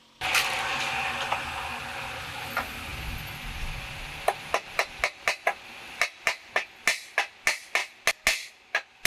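Ball-peen hammer striking the cast metal dragon ornament on a steel blade held over a bench vise: a run of short, sharp ringing taps at about three a second, starting about halfway through. Before the taps, a rushing noise comes in suddenly about half a second in.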